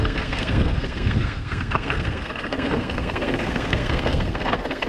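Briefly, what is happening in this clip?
Mountain bike running fast down a rough trail: tyres rumbling over rock and gravel, with a constant rattle and many knocks from the bike over the bumps.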